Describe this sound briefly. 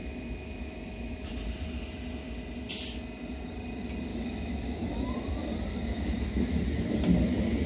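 London Underground S7 Stock train departing.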